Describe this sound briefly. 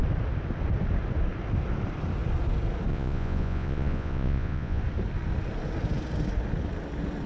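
Wind buffeting the microphone and a mountain bike's tyres rolling along a concrete path.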